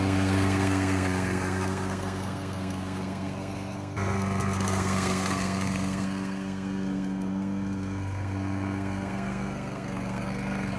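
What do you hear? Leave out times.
Toro 22-inch Recycler mower's Briggs & Stratton single-cylinder four-stroke engine running steadily at mowing speed while it cuts through grass and dry leaves.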